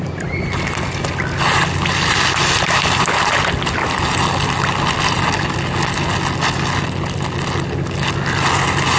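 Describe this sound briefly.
Lake water lapping and sloshing at the edge among swimming mute swans and mallards, coming in several splashy bursts over a steady low hum.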